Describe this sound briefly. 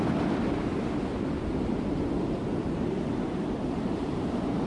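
Ocean surf breaking and washing up the beach in rising and falling swells, with wind buffeting the microphone.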